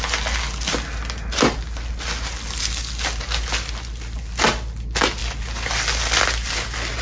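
Tape and packaging being cut and torn open, with crinkling and rustling throughout. Two sharp knocks stand out, about one and a half seconds in and again about four and a half seconds in.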